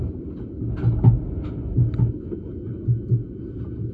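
Railway platform ambience: a steady low hum from the station and the standing electric train, with the soft footsteps of people walking past and a few light clicks.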